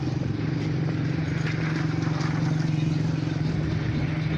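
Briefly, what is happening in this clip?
A motor running steadily, a low even hum that holds the same pitch throughout.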